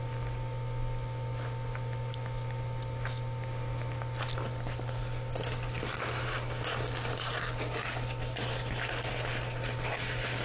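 Paper dollar bills rustling and crinkling as they are handled and slid into a clear plastic pocket of a budget binder, starting about four and a half seconds in. Before that, only a few faint taps from a marker writing. A steady low hum runs underneath.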